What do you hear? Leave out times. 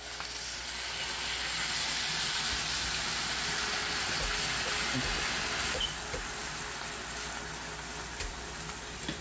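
Blended tomato-and-chile salsa poured into a hot pan of scrambled eggs, sizzling loudly as it hits the pan.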